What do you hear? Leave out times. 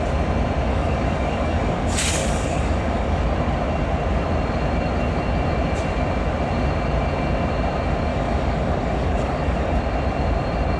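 Norfolk Southern diesel locomotives rolling slowly past: a steady low engine rumble with faint high steady tones.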